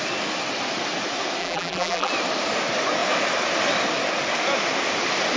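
Ocean surf washing onto a sandy beach, a steady rush that swells a little past the middle. Near the end a lower, gustier rumble comes in.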